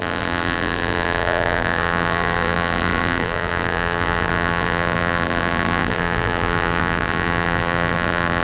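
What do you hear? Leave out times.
Revolution 500 race car's engine heard from inside the cockpit, accelerating hard with rising revs and quick upshifts.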